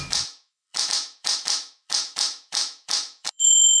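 Typewriter keys clacking one strike at a time, about a dozen sharp clicks at an uneven pace, followed by a bell ding near the end.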